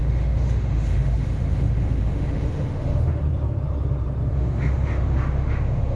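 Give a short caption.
Volvo NH 380 truck's diesel engine running at road speed, a steady low drone with road noise.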